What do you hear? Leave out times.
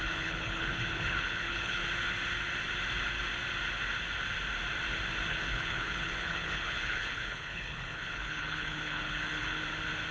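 Sport motorcycle engine running at road speed under a steady rush of wind on the helmet-mounted microphone.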